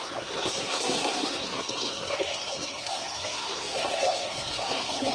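Steady splashing of a stream of water pouring into a koi pond.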